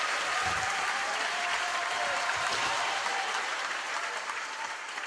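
Theatre audience applauding, the applause fading toward the end.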